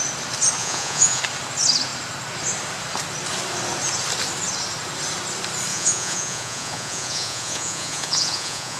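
Outdoor ambience: a steady background hiss with scattered short, high chirps, the loudest about one and one and a half seconds in.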